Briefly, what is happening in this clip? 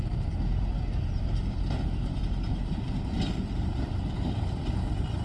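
Diesel farm tractor engine running as it hauls a trolley.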